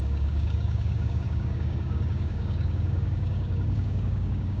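Steady low rumble of a pickup truck's engine and road noise, heard from inside the cab while driving.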